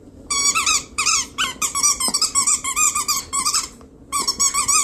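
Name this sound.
squeaky toy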